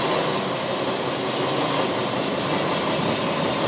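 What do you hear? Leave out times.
Diesel engine of a 2007 Mack CXN613 tandem-axle day cab tractor running steadily.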